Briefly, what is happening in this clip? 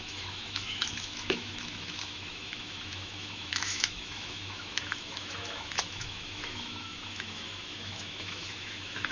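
A spatula stirring a pan of thick masoor dal: soft, wet squishing with scattered clicks and scrapes against the pan, over a low steady hum.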